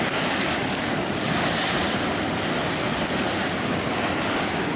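Steady rush of river water past a moving boat's side, mixed with wind buffeting the microphone.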